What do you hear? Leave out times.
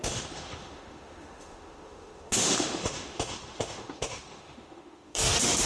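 Fireworks display.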